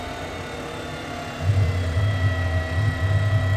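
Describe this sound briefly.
GTD-350 helicopter turboshaft engine being cranked for a start.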